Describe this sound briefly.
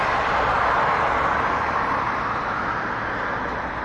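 City street traffic ambience.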